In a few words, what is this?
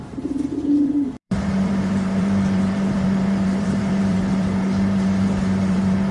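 pigeon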